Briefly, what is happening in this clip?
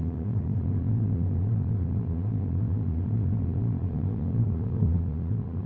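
Steady in-cabin driving noise of a car at road speed: a continuous low rumble of tyres and engine.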